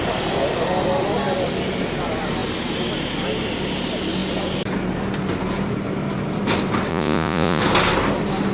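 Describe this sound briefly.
Heavy machinery's engine running with a steady hum, under voices of people nearby and a few sharp knocks.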